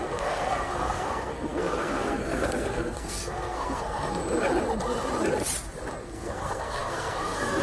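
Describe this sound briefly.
Electric motors and gear trains of RC scale crawlers whining, the pitch wavering up and down with the throttle.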